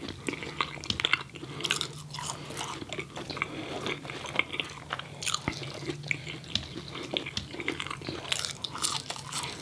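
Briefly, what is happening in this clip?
Close-miked eating sounds: irregular crunchy bites and chewing of fried chicken fingers and crinkle-cut fries.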